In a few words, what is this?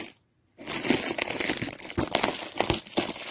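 plastic wrap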